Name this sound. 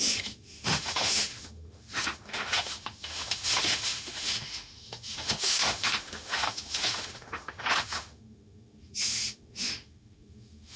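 rustling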